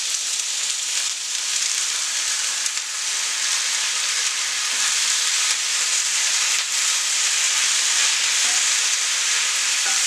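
Diced raw chicken breast and chopped peppers sizzling in hot oil in a frying pan, a steady hiss, as they are stirred with a spatula. A few light clicks of the spatula against the pan, the sharpest about six and a half seconds in.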